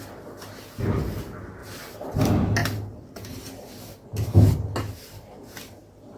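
A spatula scraping and stirring a crumbly besan, ghee and sugar mixture in a stainless steel bowl, three rough strokes about a second and a half apart.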